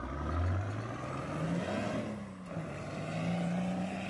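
Nissan Patrol Y60 engine revved through its custom-welded stainless-steel exhaust: the pitch climbs over about two seconds, dips briefly, then climbs again and is held high before dropping off at the end.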